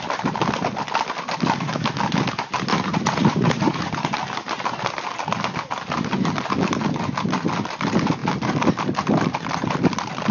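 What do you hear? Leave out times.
A continuous, dense clatter of many hooves on an asphalt road: a herd of Camargue horses moving at pace with bulls among them.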